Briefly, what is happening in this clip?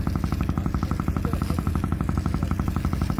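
Engine-driven water pump running steadily with a fast, even chugging beat as it feeds a hose.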